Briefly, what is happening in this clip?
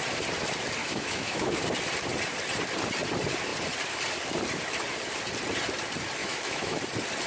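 Heavy rain mixed with hail pelting wet pavement, a dense steady hiss.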